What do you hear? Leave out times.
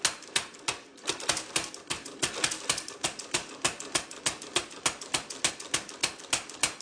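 Mechanical power hammer pounding a hot bar of 5160 leaf spring steel, drawing it out with a fast, even run of blows.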